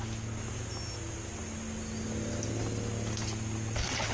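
Low steady hum with faint outdoor quiet, then about four seconds in a sudden clatter of clicks and crunching as a mountain bike starts rolling over rocky trail ground.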